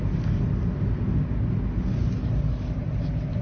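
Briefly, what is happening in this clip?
Steady engine and tyre rumble of a car driving along, heard from inside the cabin.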